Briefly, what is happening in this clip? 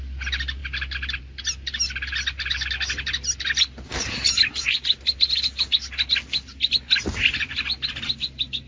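Small birds chirping rapidly and without pause, over a steady low hum: parent birds calling in alarm as a snake raids their nest.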